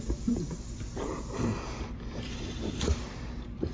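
Two sharp knocks about a second apart near the end, from the Onewheel hub motor and tyre being handled on the workbench. Low murmured voices and a short laugh come early on.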